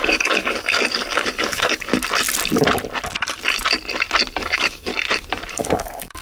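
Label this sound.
chewing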